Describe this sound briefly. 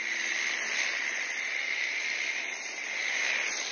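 Pressure washer motor running with the hiss of a foam cannon spraying soap foam.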